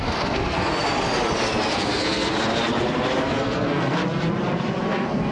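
Aircraft engines passing overhead, a high whine and engine tones falling steadily in pitch as the aircraft go by, over a continuous rumble.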